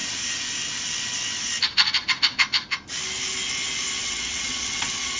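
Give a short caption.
LEGO Mindstorms EV3 robot puppy's servo motors and plastic gears whirring and clicking in short bursts as it steps back and forth.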